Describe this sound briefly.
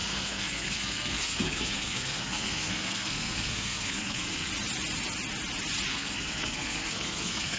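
Automatic carton packaging machinery running with a steady hiss-like mechanical noise, broken by a few sharp clicks from its mechanisms.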